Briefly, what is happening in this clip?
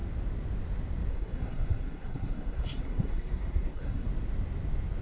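Honda CB150R motorcycle ridden slowly through traffic, heard from an action camera on the bike or rider: a steady low rumble of engine, road and wind buffeting on the microphone.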